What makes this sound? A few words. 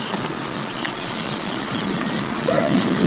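horse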